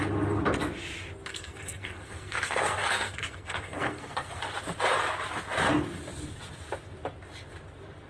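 Small gold-coloured metal pieces rattling in a plastic bottle, then tipped out and clinking onto a cutting mat in a few scattered clicks.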